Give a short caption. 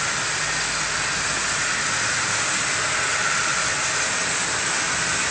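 Several 00 gauge model trains running together on the track: a steady whirr and hiss from their small electric motors and wheels on the rails.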